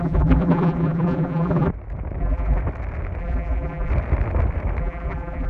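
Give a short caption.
Small surf waves breaking and washing up a sand beach, largely covered by heavy wind buffeting the microphone with a deep rumble.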